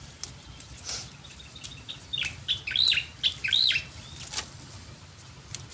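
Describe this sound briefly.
A bird chirping.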